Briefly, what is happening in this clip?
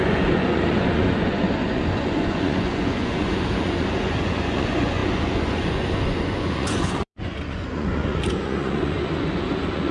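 Diesel engine of a light truck heavily loaded with logs, running hard under load as it climbs a steep dirt slope and drives on along the track.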